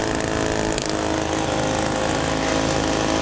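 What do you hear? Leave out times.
24.6 cc two-stroke chainsaw engine converted for a model plane, running on a test stand and turning its propeller. The throttle is worked by hand, so the engine note dips and climbs back several times.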